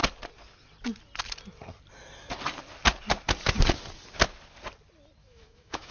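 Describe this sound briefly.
Wet clothes being scrubbed and slapped by hand on a stone washing slab.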